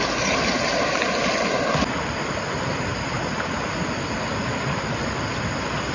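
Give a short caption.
Steady rushing of a flowing stream.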